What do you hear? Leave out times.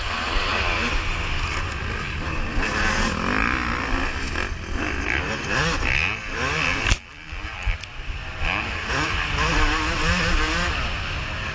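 Yamaha YZ250 two-stroke motocross engine revving up and down repeatedly as the bike is raced over a dirt track, under a constant heavy low rumble.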